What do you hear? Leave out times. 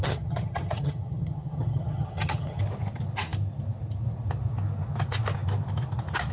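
Irregular small clicks and taps of a screwdriver and screws against a laptop's plastic bottom cover as the cover screws are driven back in, over a steady low hum.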